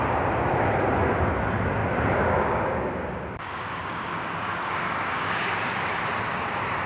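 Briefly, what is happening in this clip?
Airbus A320-214 jet engines heard from beside the runway during approach and landing: a steady rushing jet noise that swells and fades several times.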